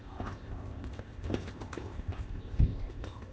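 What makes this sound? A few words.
tennis ball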